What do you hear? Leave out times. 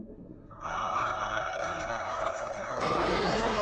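Slot car running on the track, heard from a camera riding on it: a steady high motor whine at a few fixed pitches.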